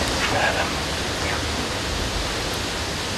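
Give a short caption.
Steady low hiss of background noise.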